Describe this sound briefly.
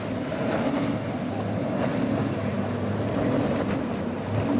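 Outboard engines of a center-console boat running at speed, a steady motor drone, with water spray off the hull and wind on the microphone.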